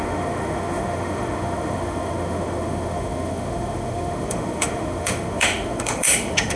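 A handful of sharp metal clicks and clinks from a bicycle crankset being handled and fitted at the frame's bottom bracket. They come in a cluster over about two seconds, the loudest near the end, over a steady background hum.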